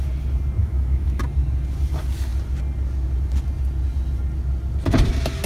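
Steady low rumble of a car heard from inside the cabin while it creeps along in traffic. Near the end come a few sharp clicks and a short whine.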